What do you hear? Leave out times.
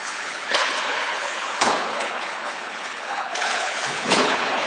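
Ice hockey game sounds in an echoing rink: a steady hum of the hall with players' shouts, broken by several sharp bangs of the puck and players hitting the boards and glass.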